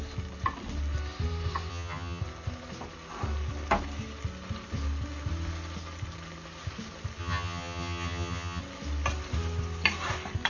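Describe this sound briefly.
Wooden spatula stirring beef chunks in tomato sauce in a pot on the stove, the sauce sizzling as it cooks onto the meat, with scattered clicks of the spatula against the pot.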